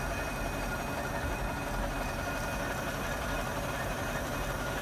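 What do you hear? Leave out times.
Railway machinery running steadily: an even mechanical rumble with two faint, steady high whistling tones and no strokes or pauses.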